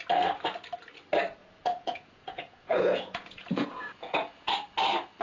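A person's voice making short, harsh, wordless throat noises like burps and coughs, several in a row with gaps between them, mixed with a few sharp clicks.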